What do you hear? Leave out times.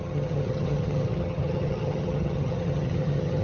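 Steady drone of a semi-truck's diesel engine and tyre and road noise, heard inside the cab while cruising at highway speed.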